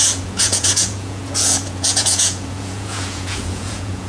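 Felt-tip marker strokes scratching on flip-chart paper as two arrows are drawn: a quick cluster of strokes in the first second, then a second cluster about a second and a half later.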